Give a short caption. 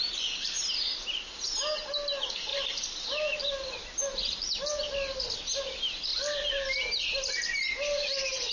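Several songbirds singing at once: a dense chorus of high chirps and trills, with a lower bird repeating a short note in two runs of about ten notes each, over a faint low rumble.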